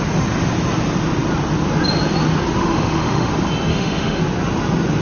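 Steady traffic noise from a busy city road, with faint background chatter.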